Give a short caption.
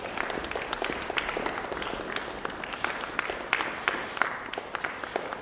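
Audience applauding.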